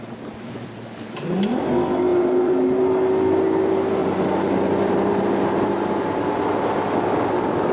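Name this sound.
outboard motor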